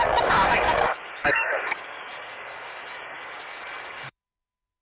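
Fire-department radio traffic heard through a scanner: a loud burst of garbled transmission and static, a second short burst, then steady radio hiss that cuts off suddenly about three and a half seconds in.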